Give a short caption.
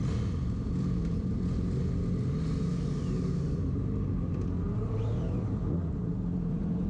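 Honda CBR600RR's inline-four engine idling steadily, with the engines of other sport bikes lined up behind idling along with it.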